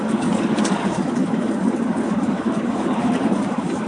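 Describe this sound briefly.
Steady road and engine rumble of a moving car, heard from inside while driving on a wet, slushy road, with a few faint clicks.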